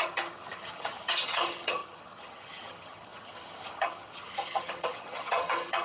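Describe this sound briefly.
Hand screwdriver clicking and clinking against the metal guard of a walk-behind string trimmer's deck as screws are driven in by hand. Irregular clusters of sharp metallic ticks, some with a brief ring.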